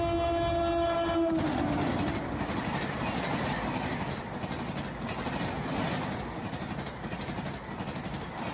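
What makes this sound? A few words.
train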